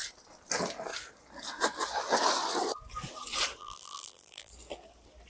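Tent fabric rustling and crinkling as it is pulled down off a line and bunched up by hand, loudest in the first three seconds and quieter after.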